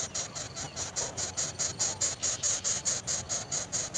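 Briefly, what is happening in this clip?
A rapid, steady, high-pitched pulsing throughout.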